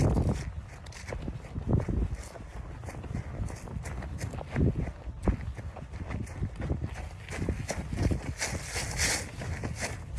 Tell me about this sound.
Soundscapes > Nature
Run in leaves some wind
I recorded this on my iPhone 17 Pro Max or me running through the leaves in my yard.